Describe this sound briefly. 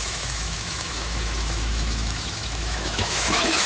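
Chicken pieces sizzling in hot oil in a large steel wok while a metal spatula stirs them, scraping and clicking against the pan.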